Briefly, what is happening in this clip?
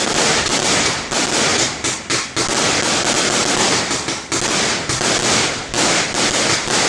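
Aerial fireworks going off in quick succession.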